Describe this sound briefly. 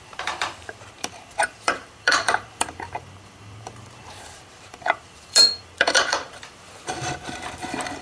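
Open-end wrench clinking on the nut and base of a metal lathe tool post as the nut is loosened to swing the post aside.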